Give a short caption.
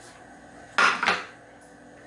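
Metal spoon knocking and scraping against a glass dish and a stainless steel mixing bowl: a few separate clinks.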